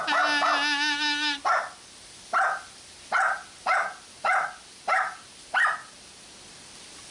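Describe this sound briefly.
A kazoo buzzing a wavering tune.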